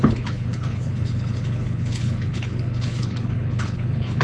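Eating with chopsticks: chewing, with scattered small clicks of chopsticks and dishes, over a steady low hum.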